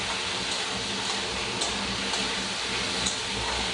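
Kitchen chimney (range hood) fan running with a steady hiss, while a metal spatula clicks and scrapes against a pan of frying potatoes several times.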